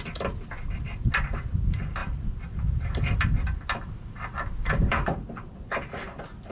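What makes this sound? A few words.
leaf spring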